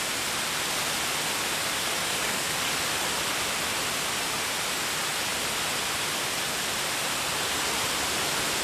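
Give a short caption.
Steady rushing noise of an aircraft in flight, even and unchanging throughout.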